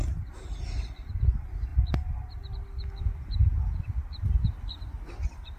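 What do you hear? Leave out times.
Wind buffeting the microphone with an uneven low rumble.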